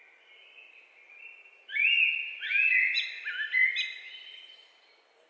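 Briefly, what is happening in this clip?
Songbirds singing.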